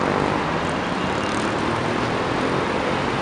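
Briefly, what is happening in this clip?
Steady city traffic noise from a busy multi-lane avenue.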